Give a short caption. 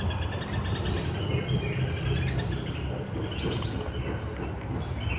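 Birds chirping in short scattered calls over a steady rush of water from a small waterfall on a rocky stream.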